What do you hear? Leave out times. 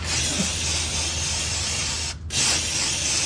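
Aerosol can of brake cleaner spraying through its red extension straw.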